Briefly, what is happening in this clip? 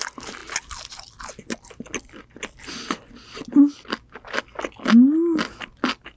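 Close-miked eating of a pan-fried ramen-noodle pizza with melted cheese: crunchy bites and steady chewing with wet mouth sounds, a dense run of crackles and clicks that swells in a few louder bursts.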